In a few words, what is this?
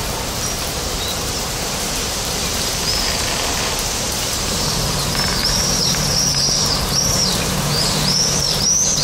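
birds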